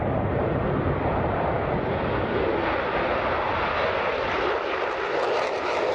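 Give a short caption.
Military fighter jets taking off, their jet engines running loud and steady at take-off power. The noise grows louder and brighter as one jet draws closer.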